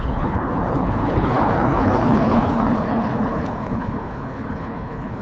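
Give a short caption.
Road traffic passing: a Renault T lorry and cars go by with engine and tyre noise that swells and fades.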